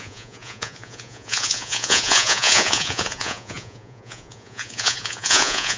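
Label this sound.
card pack wrapper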